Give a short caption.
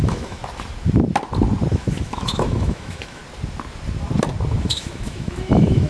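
Tennis ball struck by rackets and bouncing on a hard court during a baseline rally.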